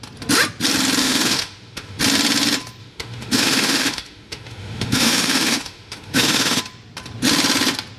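Pneumatic impact wrench hammering in about eight short bursts, each under a second, as it runs the lug nuts down on a front wheel that is going back on after a hub bearing replacement.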